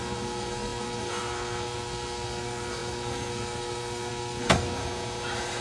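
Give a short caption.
Steady electrical mains hum with a few faint swishes of practice golf swings.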